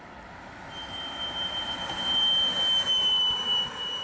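A car drives past with a single high, steady note sounding from it, over rising and falling road noise. The note drops slightly in pitch as the car passes, which is the Doppler effect.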